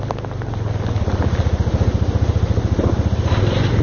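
Small motorbike engine running while riding, growing louder over the first second or so, under a hiss of rain and wind.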